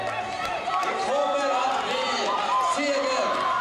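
Indistinct talking: voices speaking without clear words, at a steady level.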